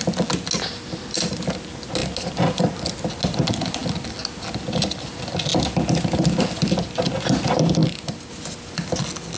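Irregular light clicks, taps and scrapes of UPS batteries' plastic cases and their wire connectors being handled and stacked on top of each other.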